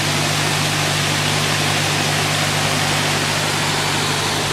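A canal boat's engine idling with a steady low hum, over the even rush of water pouring through lock gates.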